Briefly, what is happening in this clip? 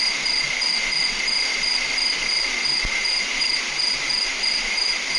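Steady night insect chorus: a high trill pulsing in an even rhythm over a lower, unbroken trill.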